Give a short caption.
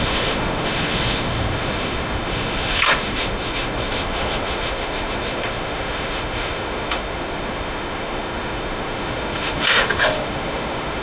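Thin metal foil being rubbed, pressed and crimped into shape by hand.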